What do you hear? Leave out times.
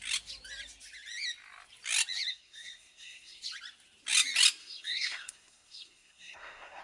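A string of different wild animal calls.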